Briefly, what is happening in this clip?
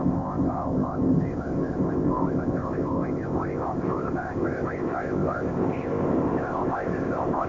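Engines of NASCAR modified race cars running at speed around the oval, pitch rising and falling as cars pass, on a dull, muffled old recording, with indistinct voices mixed in.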